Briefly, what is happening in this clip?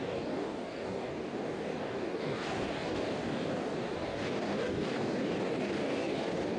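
Ocean surf breaking on a sandy beach: a steady wash of waves that swells louder and eases several times as the breakers come in.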